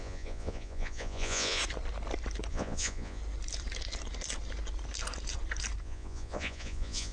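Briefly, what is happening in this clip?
Close-miked eating sounds: a woman biting into and chewing a soft cake roll with a purple rice filling.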